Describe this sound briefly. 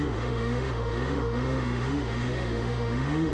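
Kawasaki KLX300R dirt bike's single-cylinder four-stroke engine running while riding a trail.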